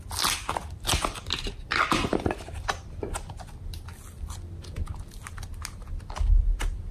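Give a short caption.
Plastic packaging being handled: scattered crinkles and rustles of a clear plastic bag of clay.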